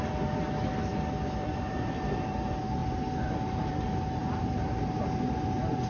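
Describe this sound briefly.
Singapore MRT train running, heard from inside the carriage: a steady rumble of wheels and motors with a steady whine.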